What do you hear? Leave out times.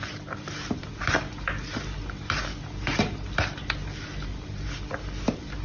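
Metal spatula knocking and scraping against the dish while cooked rice is mixed with a fried peanut and curry-leaf tempering.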